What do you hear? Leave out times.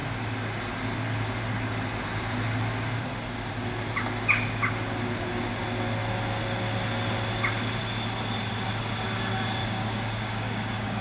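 Engine of a tree-felling crane truck running steadily with a low hum while its grapple-saw head holds the trunk, the saw not cutting; a few short clicks are scattered through.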